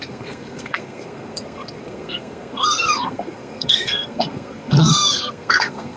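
Young kittens mewing faintly: three short high-pitched mews that bend in pitch, about halfway through and just after, with a few soft taps between them.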